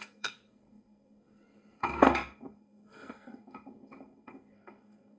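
Clicks and clatter of metal and plastic drain fittings being handled and worked loose at a garbage disposal under a kitchen sink. A loud clunk comes about two seconds in, followed by a run of lighter clicks.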